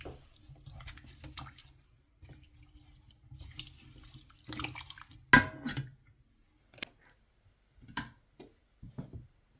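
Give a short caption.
Cooking sounds at a pressure cooker on the hob.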